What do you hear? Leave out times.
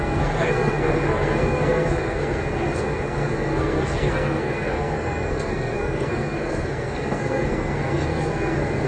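Electric rack-railway train of the Gornergratbahn, Abt rack system, running downhill, heard from inside the cab: a steady drone from motors and running gear, with a constant whine and scattered light clicks from the track.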